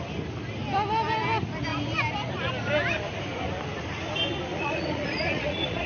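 Several voices, children among them, talking over one another above a steady low rumble of busy street traffic with auto-rickshaws.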